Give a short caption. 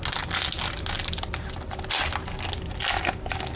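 Foil wrapper of a Panini Mosaic basketball card pack crinkling and being torn open by hand, in a string of sharp crackles.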